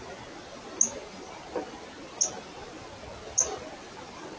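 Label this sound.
northern cardinal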